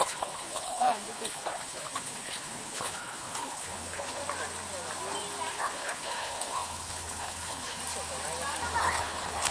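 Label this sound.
plastic crate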